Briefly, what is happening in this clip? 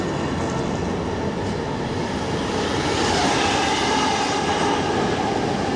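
Container flat wagons of an intermodal freight train rolling past close by: a steady rumble and clatter of steel wheels on the rails.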